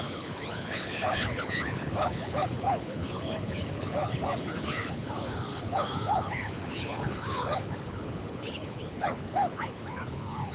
Boardwalk, Toronto, ON, Canada - WLD 2018: Woodbine Beach
Sunbathers, waves, etc, at Woodbine Beach, east Toronto.
18 July 2018, 15:07